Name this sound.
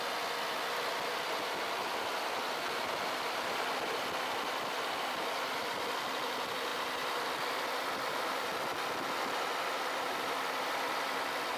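diesel engine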